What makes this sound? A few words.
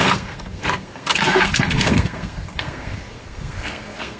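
plastic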